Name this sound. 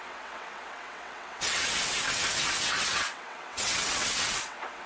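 pressurized hiss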